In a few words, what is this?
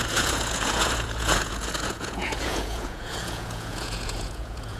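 handling noise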